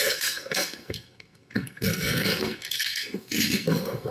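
Cardboard tackle subscription box being opened: irregular scraping, crinkling and clicking of cardboard and packaging, with a short pause about a second in.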